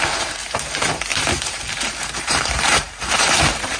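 Bubble wrap crinkling and crackling as hands pull it apart to unwrap a stack of blister-packed toy cars, with a busier stretch in the second half.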